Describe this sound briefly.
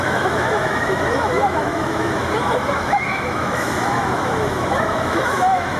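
Many children's voices shouting and chattering at once, a dense, continuous crowd babble with a steady low hum underneath.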